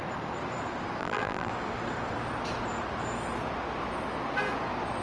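Steady hum of road traffic heard from high above, with two short car-horn toots about three seconds apart.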